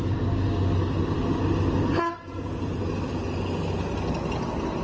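State Railway of Thailand diesel locomotive running loud as it passes close, with a short horn toot about two seconds in, followed by the steady rumble of the passing train.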